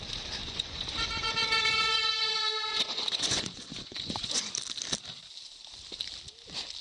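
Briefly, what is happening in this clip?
Helmet-camera audio of a downhill mountain bike running fast over a rocky dirt trail: a constant rush of wind and the rattle of the bike over stones.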